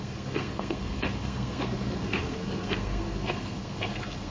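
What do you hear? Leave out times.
A person chewing a mouthful of raw zucchini noodles (zoodles) close to the microphone, with irregular small crunches and wet mouth clicks.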